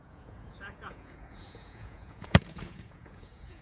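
A football kicked hard once close by, a single sharp thud about two and a half seconds in, followed by a fainter knock just before the end as the shot reaches the diving goalkeeper.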